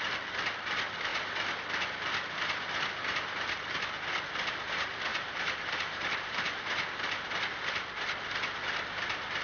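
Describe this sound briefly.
Textile-mill looms running.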